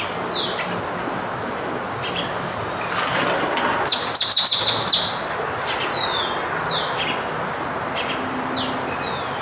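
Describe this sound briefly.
Outdoor nature ambience.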